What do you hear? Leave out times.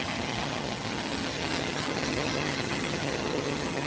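Double-stack intermodal container well cars rolling past at speed, their steel wheels running steadily on the rails.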